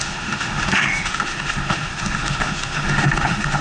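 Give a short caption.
Santa Cruz Nomad mountain bike rolling fast down a dry, leaf-covered dirt trail: tyres crunching over leaves and roots, with the chain and frame rattling over the bumps.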